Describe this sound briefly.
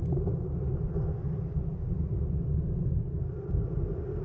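Steady wind rush and buffeting on a bicycle-mounted camera's microphone, mixed with road bike tyre noise on asphalt while riding at speed, with scattered small clicks from road bumps.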